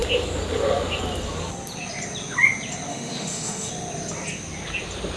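Outdoor ambience: scattered short bird chirps over a steady high-pitched insect drone. A low hum drops out about one and a half seconds in.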